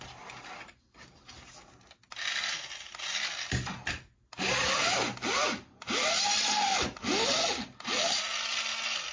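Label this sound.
toy motor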